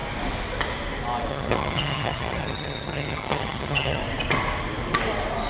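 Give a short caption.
Badminton rally.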